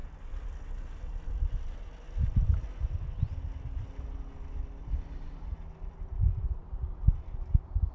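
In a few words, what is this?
model airplane motor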